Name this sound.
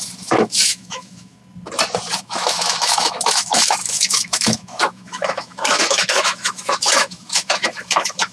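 card pack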